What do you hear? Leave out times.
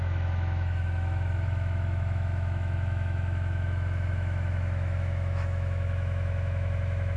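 Takeuchi TB175W wheeled excavator's diesel engine running steadily while the machine is held up on its boom and blade.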